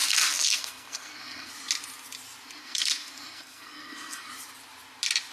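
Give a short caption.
Plastic stick magazine of a Crosman AK-47 BB gun being handled and worked. It gives five short bursts of clicking and rattling.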